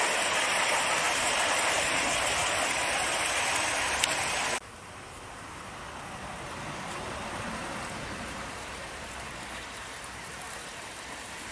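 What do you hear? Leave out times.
Gauge 1 model train, a 10mm-scale Stanier Coronation Pacific with a rake of coaches, rolling along garden track: a steady rumble of wheels on rail that grows louder as it comes near.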